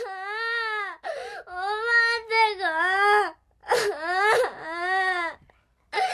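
A young girl wailing and sobbing, crying out for her mother in long, high, wavering cries broken by sharp breaths, with a brief pause about five and a half seconds in.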